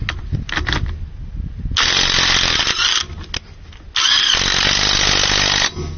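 Yato YT-82805 cordless impact wrench hammering on a lug nut of a rusty steel wheel, in two bursts of about a second and a half each with a short pause between.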